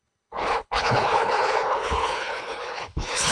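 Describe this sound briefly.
Marker tips drawing on paper.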